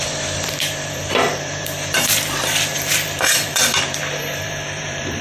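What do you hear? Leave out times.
A spatula clicks and knocks irregularly against a kadai as spices and bay leaves are stirred in a little hot oil.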